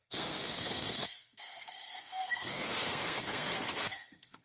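Aerosol brake cleaner spraying into a freshly tapped head bolt hole in the engine block, flushing out the tapping chips and oil so the hole is dry for the thread insert. It goes in two loud spurts of hiss, a short one and then a longer one.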